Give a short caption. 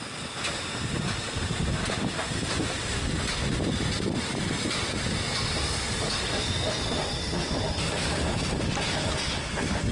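Pannier tank steam locomotive running past slowly.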